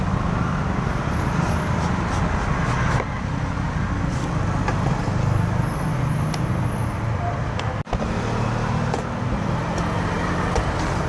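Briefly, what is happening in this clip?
Steady road traffic noise of motor vehicles going past, with a few short knocks from a knife and coconut being handled on a wooden cutting board.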